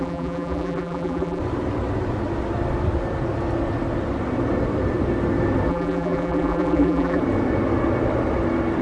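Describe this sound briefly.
Airbus A321neo jet engines heard from the ground on final approach.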